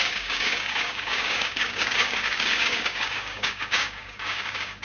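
A sheet of baking paper crinkling and rustling as it is handled and smoothed over a round baking tray, with many sharp crackles, dying down near the end.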